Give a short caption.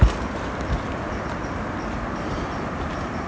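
Scattered soft low thumps at uneven gaps.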